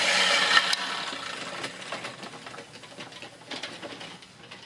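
Fiskars StaySharp Max push reel mower cutting grass: the spinning reel blades whirr with a rapid clicking. It is loudest about a second in as it passes close, then fades as it moves away.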